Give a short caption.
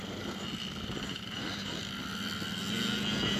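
Dirt bike engine running steadily, heard from on board, revving up with rising pitch a few times.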